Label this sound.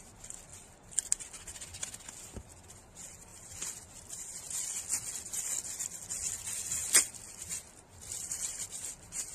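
plastic packaging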